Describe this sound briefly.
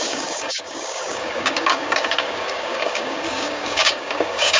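A series of sharp knocks and clatter.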